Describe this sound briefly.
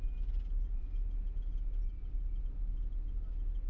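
Steady low rumble inside a moving coach bus: engine and road noise filling the cabin, with a faint high whine over it.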